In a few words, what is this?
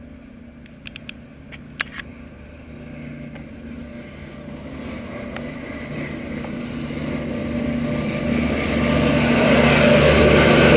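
diesel locomotive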